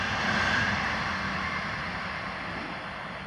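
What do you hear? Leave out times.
Newag Impuls 2 electric multiple unit passing at speed.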